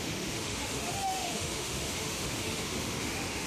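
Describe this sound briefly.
Steady rush of water gushing from a culvert into a concrete tank, an even unbroken noise.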